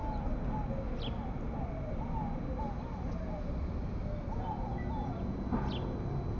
Av Roma, Andrade, León, Gto., Mexico - Afuera de la escuela primaria La Salle Andrade durante la cuarentena por COVID-19 en el primer día de la fase 3.
Outside La Salle Andrade Elementary School during COVID-19 quarantine on the first day of Phase 3.
Normally at this time, it is full of people and cars that come to pick up the children after leaving their classes. Now it is almost alone.
(I stopped to record while going for some medicine.)
I made this recording on April 21st, 2020, at 2:17 p.m.
I used a Tascam DR-05X with its built-in microphones and a Tascam WS-11 windshield.
Original Recording:
Type: Stereo
Normalmente a esta hora aquí está lleno de gente y coches que vienen a recoger a los niños a la salida de sus clases. Ahora está casi solo.
(Me detuve a grabar al ir por unas medicinas.)
Esta grabación la hice el 21 de abril 2020 a las 14:17 horas.